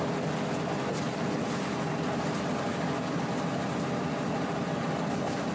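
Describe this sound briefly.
Interior running noise of a NABI 40-LFW low-floor bus under way, its Cummins ISL-G natural-gas engine and Allison B400R automatic transmission giving a steady hum with a few held tones.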